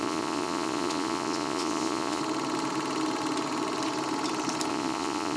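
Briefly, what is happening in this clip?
Film projector running steadily: a continuous mechanical whir and hum from its motor and film transport, with no change in pace.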